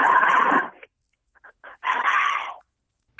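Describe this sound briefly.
A boy sobbing: three loud, wheezing, gasping breaths.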